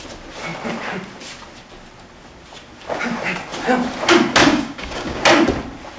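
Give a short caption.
Karate shadow boxing in bursts of combinations with short pauses between: forceful exhaled breaths and grunts on the strikes, sharp snaps and slaps, and bare feet thudding and shuffling on a wooden floor.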